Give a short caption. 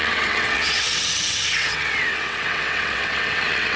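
Paramotor engine running steadily in flight.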